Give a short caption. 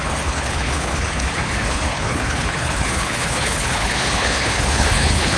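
Steady rain on a city street mixed with wet road traffic.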